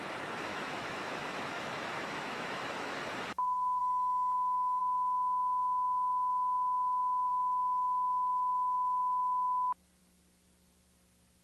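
A burst of steady static hiss, then the steady 1 kHz reference tone that goes with test-card colour bars, cut off sharply near the end, leaving only a faint hum and hiss.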